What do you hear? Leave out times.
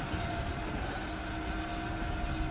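Sur Ron electric dirt bike's motor and drivetrain whining under way, over wind and road rumble.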